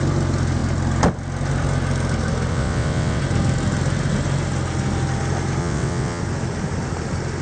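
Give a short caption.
Ferrari 412's V12 engine idling steadily.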